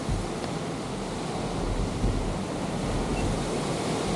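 Surf breaking on a rocky shore, a steady rushing wash of waves, with wind gusting on the microphone.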